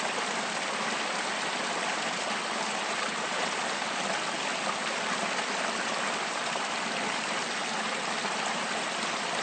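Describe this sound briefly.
Rocky river rapids: white water rushing over stones in a steady, unbroken rush.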